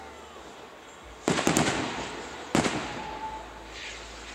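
Aerial fireworks bursting: a quick cluster of sharp bangs about one and a half seconds in, then another loud bang about a second later, each trailing off in a rolling echo.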